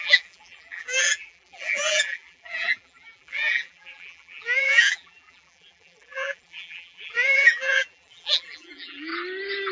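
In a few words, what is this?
swamphen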